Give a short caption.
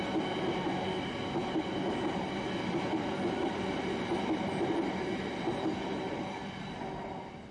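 Loaded freight train of covered hopper wagons rolling past at low speed, wheels rumbling and clattering on the rails with steady ringing tones above the rumble.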